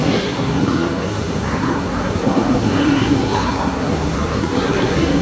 Vorkouta, République des Komis, Russie - Hotel Megapolis